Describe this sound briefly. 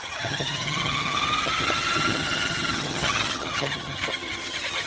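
Radio-controlled monster truck's motor and drivetrain whining, rising in pitch as it speeds up, holding.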